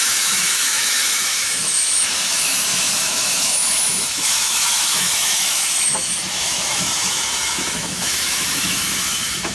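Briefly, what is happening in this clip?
Steam hissing out of the SNCF 140 C 38, a 2-8-0 steam locomotive, venting low near its cylinders: a loud, steady hiss that swells and eases a few times.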